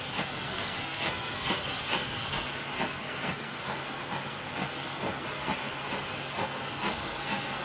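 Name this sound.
steam locomotive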